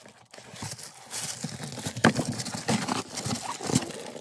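Cardboard box and paper packaging being handled and opened by hand: irregular rustling and crinkling with a few light clicks, starting about a second in.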